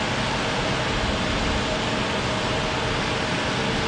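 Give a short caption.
Drill jumbo working at a tunnel face in rock.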